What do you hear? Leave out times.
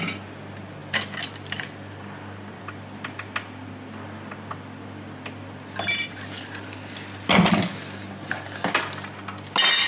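Hand tools and metal bits clattering as they are handled and set down on a workbench: a string of sharp knocks and rattles.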